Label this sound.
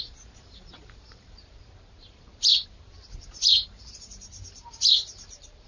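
sparrow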